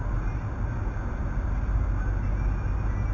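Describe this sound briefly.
Steady road and engine noise heard from inside a car's cabin while it drives at highway speed. It is an even, unbroken noise, heaviest in the low end.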